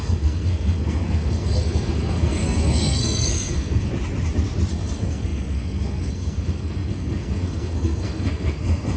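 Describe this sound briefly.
Freight cars, mostly covered hoppers, rolling past at trackside with a steady low rumble of steel wheels on rail.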